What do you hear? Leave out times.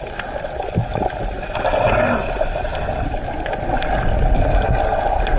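Underwater sound through a submerged camera: a steady, muffled rumble and hiss with scattered faint clicks and knocks.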